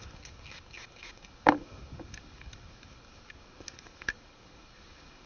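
Cloth rag rubbing and scraping over an AR-15 upper receiver and barrel, wiping off spray cleaner. A sharp knock about one and a half seconds in, and a lighter click later on.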